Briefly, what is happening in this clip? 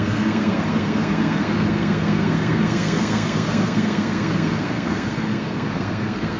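R188 subway train pulling out past the platform, its motors and wheels making a steady hum with low tones.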